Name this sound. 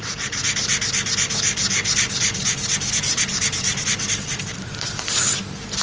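marker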